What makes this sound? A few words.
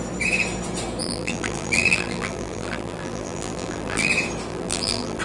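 finch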